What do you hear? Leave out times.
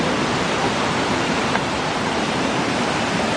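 Waterfall: water spilling in many thin streams down a mossy rock face and splashing into the pool below, a steady rush of falling water.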